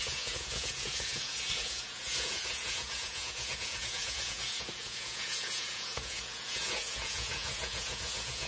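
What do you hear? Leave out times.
McCulloch 1385 steam cleaner's wand hissing out steam in a continuous jet.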